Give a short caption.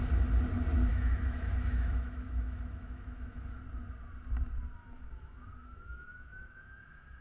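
Yamaha Xenter 150cc scooter's engine running at a steady cruise with wind buffeting a helmet-mounted microphone.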